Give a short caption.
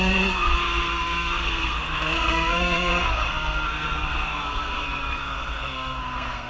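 Dirt bike engine under way.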